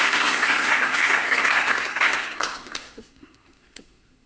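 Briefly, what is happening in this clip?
Audience applauding.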